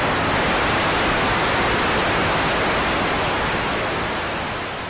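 Steady hiss of static noise, like an untuned TV, fading out over the last two seconds.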